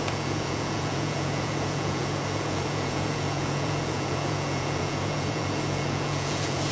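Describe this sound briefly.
Steady low hum with an even hiss: room tone.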